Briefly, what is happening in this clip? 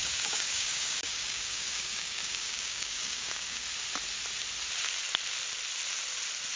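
Marinated chicken pieces sizzling in oil on a flat iron griddle over a wood fire: a steady, high hiss that changes level abruptly several times.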